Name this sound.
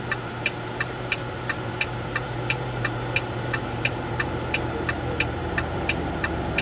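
hazard flasher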